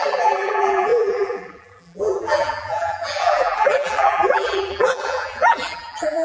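Shelter dogs in kennels barking and howling over one another, long wavering howls mixed with shorter barks, with a brief lull about one and a half seconds in.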